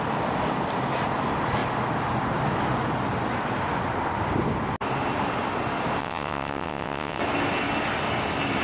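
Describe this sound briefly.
Jet airliners climbing out after takeoff.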